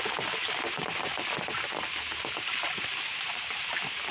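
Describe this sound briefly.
Steady rain falling on foliage and a waterlogged path, an even hiss with many sharp close drop hits.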